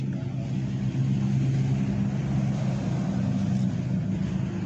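Steady rain hiss over the water, with the low hum of an engine running. The hum grows louder about a second in and eases near the end.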